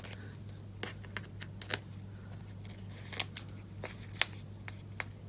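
Fingernails picking and peeling the release papers off foam adhesive dimensionals stuck to a cardstock panel: irregular small, sharp paper clicks and ticks, the loudest about three-quarters of the way through, over a steady low hum.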